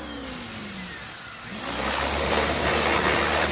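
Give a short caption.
Pressure washer running, its motor humming steadily under the hiss of the water jet spraying a motorcycle.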